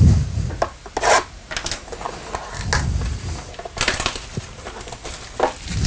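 Hands handling cardboard trading-card boxes: quiet, scattered short rustles, scrapes and taps, with a few dull bumps as a box is lifted and set down.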